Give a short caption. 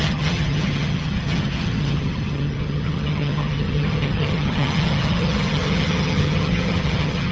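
Hurricane-force wind blowing steadily with driving rain, buffeting the microphone with a heavy low rumble.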